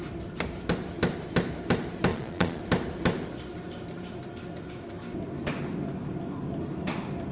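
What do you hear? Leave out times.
Hammer blows on hot steel.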